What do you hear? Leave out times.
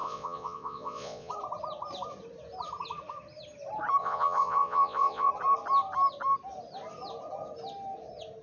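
Male zebra dove (perkutut) in breeding condition singing: a series of phrases of rapid, pulsing coos, some drawn out into long rattling trills, with short pauses between. Lower cooing runs underneath, with faint high chirps of small birds.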